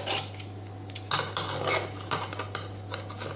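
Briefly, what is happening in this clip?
Spoon scraping and tapping stiff choux pastry dough out of a nonstick pot into a plastic piping bag, the bag crinkling, in scattered bunches of clicks and scrapes.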